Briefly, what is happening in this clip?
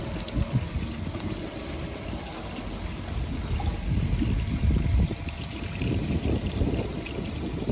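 Water trickling from two pipes into a metal-lined wooden trough, nearly buried under gusty wind rumbling on the microphone.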